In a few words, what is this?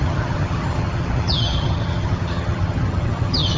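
bird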